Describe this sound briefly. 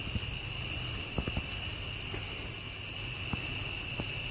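Insects calling with steady high trills.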